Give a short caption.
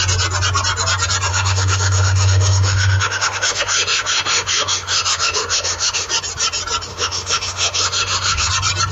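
Dry 220-grit sandpaper rubbed by hand over hardened wall spackle on a foam RC airplane part, in quick back-and-forth scratchy strokes.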